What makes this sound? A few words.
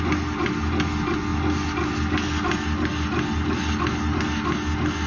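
laser engraver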